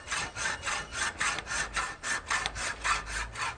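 Hacksaw cutting 16-gauge square tubing held in a vise, with quick, even back-and-forth strokes, several a second. The strokes stop near the end with a sharp click.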